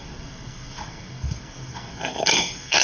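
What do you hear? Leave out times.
Wooden coloured pencils clattering against one another and the cup as a hand rummages through them and pulls some out, in three spells of rattling clicks.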